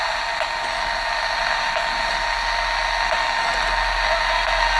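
Radio static hiss from a Kosmos X2000 kit reflex receiver fed by a homemade shortwave converter, with four sharp ticks evenly spaced about one and a half seconds apart. The ticks are interference from a nearby electric fence's pulses picked up by the receiver.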